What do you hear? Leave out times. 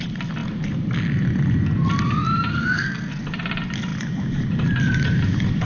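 Sound-designed alien forest ambience.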